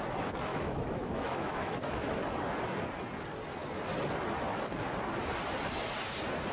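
Steady rush of wind on the microphone and water streaming past a jet ski running at speed, with the watercraft's engine drone mixed in. A short, sharper hiss about six seconds in.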